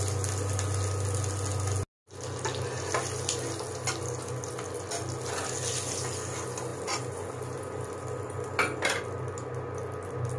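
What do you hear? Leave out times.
Boiled eggs sizzling as they fry in hot oil in a pan, with a steady low hum underneath.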